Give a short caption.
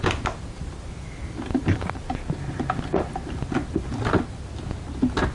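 Kittens scampering and play-fighting: faint, scattered taps, scratches and rustles from paws and claws on a sisal scratching post, plastic wrap and a wooden floor.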